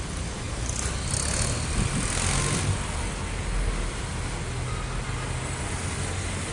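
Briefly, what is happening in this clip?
A vehicle engine running steadily, a low hum.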